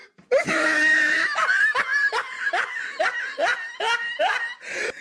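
A person laughing hard: a long run of loud laughs, about two a second, starting just after a brief pause.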